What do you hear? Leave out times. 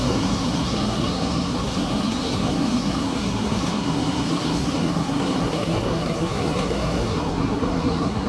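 Circular sawmill running: a steady droning hum from its power unit and spinning blade as it saws through a pin oak log. The sound changes a few times as the cut goes on.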